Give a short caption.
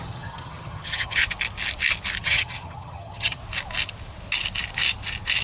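Small hand-twisted spice grinder grinding over a cooking pot.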